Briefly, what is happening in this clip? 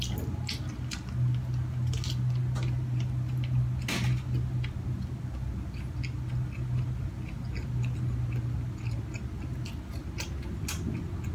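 A person chewing and biting a packaged tofu snack, with scattered small clicks.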